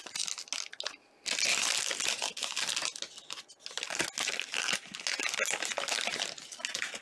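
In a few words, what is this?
foil wrapper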